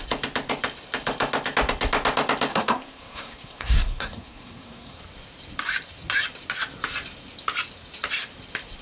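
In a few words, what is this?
knife chopping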